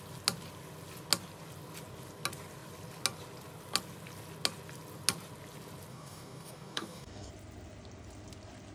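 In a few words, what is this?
spatula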